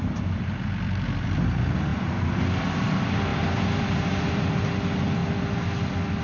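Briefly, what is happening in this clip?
Engines of tracked rice-harvesting machines, a small straw carrier and Kubota DC70 combine harvesters, running steadily under load.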